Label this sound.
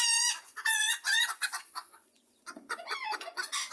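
chicken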